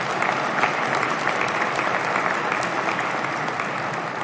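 Members of parliament applauding together, a dense steady clapping that tapers off near the end.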